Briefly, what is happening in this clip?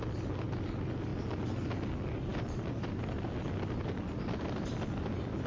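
Heavy wind noise buffeting the microphone over a motorcycle engine running steadily at cruising speed.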